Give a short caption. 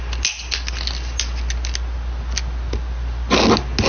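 Pen writing on paper: runs of quick scratchy strokes with short pauses between them, over a faint steady low hum.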